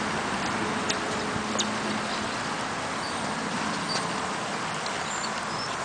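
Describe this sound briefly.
Outdoor ambience: a steady hiss with a few light clicks and ticks from footsteps and camera handling.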